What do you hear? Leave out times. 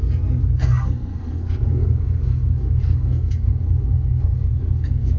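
A fishing boat's engine running steadily, a low rumble under the deck, with faint voices and short clicks or knocks now and then.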